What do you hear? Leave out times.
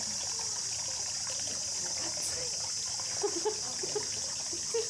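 Steady high-pitched chorus of summer insects over trickling water.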